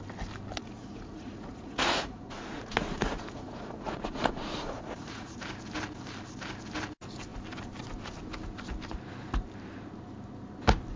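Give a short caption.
Close-up food-preparation sounds: scattered soft squishes, rustles and scrapes as gloved hands press down opened baguette halves on a wooden board and a spoon spreads a moist chopped-vegetable-and-cheese filling onto the bread.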